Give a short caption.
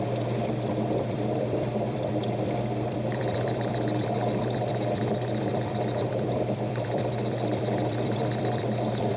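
Aquarium filter running: water pouring and trickling back into the tank without a break, over a steady low hum.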